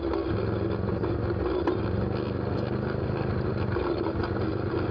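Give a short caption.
ATV engine running while riding, its pitch rising and falling with the throttle, with scattered knocks and rattles.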